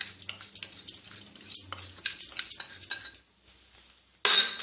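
A glass cup is knocked against a glass mixing bowl to empty flour, making a quick run of light clinks and knocks. About four and a half seconds in comes a louder, ringing clatter of glass on glass as the next glass cup is handled.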